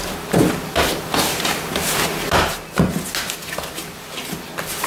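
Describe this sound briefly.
Hands kneading a soft yeast dough on a floured wooden worktop.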